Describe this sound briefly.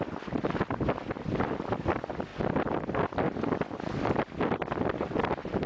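Wind buffeting the microphone in strong gusts aboard a sailboat under way, with the rush of water along the hull beneath it.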